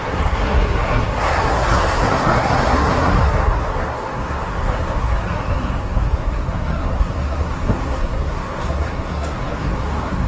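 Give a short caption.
Engine of a vintage half-cab double-decker bus running as it drives past and away, with road traffic around it.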